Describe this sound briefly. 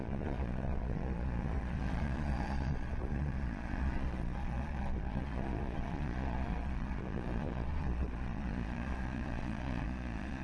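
Liebherr A900ZW Litronic rail-road wheeled excavator's diesel engine running steadily.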